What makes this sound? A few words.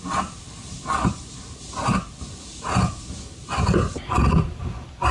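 scissors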